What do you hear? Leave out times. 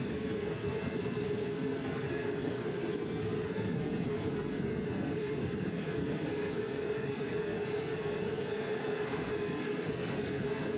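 Long freight train running at speed, heard from aboard: the steady rolling noise of the wagons on the rails, with a steady droning tone running through it.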